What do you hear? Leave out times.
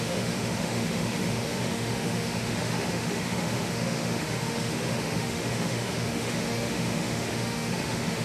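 Steady low hum and constant hiss of aquarium pumps, filters and ventilation running in a fish shop full of saltwater tanks.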